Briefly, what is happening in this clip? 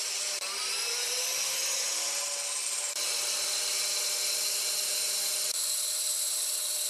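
Electric bandsaw running and cutting through a thick wooden block along a curve: a steady machine whine with the hiss of the blade in the wood.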